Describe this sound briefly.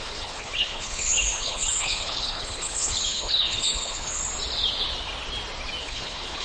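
Birds chirping in short, high calls that come in scattered clusters, over a steady background hiss.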